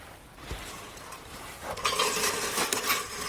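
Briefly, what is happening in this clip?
Dry brushwood and twigs snapped and crushed into a metal fire pit, in bursts of dense crackling and sharp cracks.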